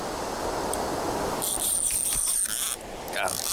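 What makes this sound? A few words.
surf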